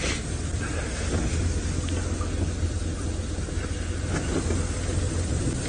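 Open safari game-drive vehicle's engine running steadily at low revs, a constant low hum.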